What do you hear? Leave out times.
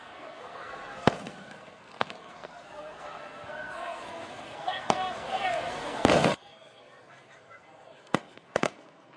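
Fireworks going off: sharp bangs over a crowd's chatter. After an abrupt drop in the background, the bangs come one by one.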